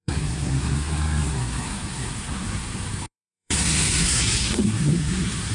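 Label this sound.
car engines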